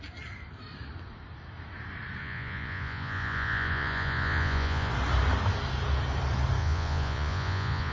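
A car approaching along the street, its tyre and engine noise building over a few seconds and staying loud near the end.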